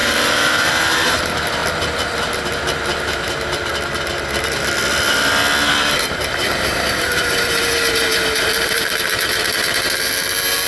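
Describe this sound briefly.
Suzuki GT 750's water-cooled three-cylinder two-stroke engine running hard on track, heard from on board.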